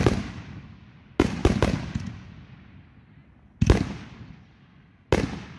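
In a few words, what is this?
fireworks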